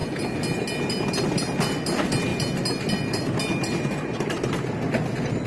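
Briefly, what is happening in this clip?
Ridable miniature train's passenger cars rolling past on the track.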